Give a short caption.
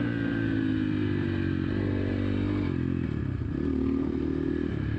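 GPX FSE 250 E dual-sport motorcycle's engine running on a trail ride. Its pitch rises and falls again and again as the throttle is opened and closed.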